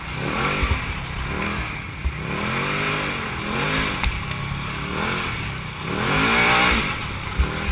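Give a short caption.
Can-Am Maverick side-by-side's engine being driven hard on dirt.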